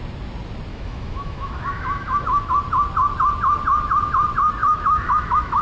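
A rapid run of short, high, bird-like chirps, about four to five a second, starting a little over a second in and growing louder.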